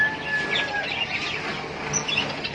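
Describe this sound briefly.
A flock of budgerigars chattering in an aviary: many quick high chirps and twitters throughout.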